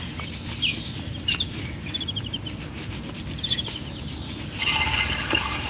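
Birds chirping outdoors: scattered short chirps and quick trills. Near the end a denser, steadier chorus of chirping sets in, over a low, even rumble.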